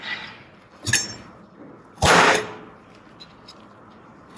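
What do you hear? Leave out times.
A series of about ten separate knocks and scrapes on a steel worktop, with gaps between them, as gloved hands handle a soft dough and press cherry tomatoes into it. Two of the knocks are louder thuds.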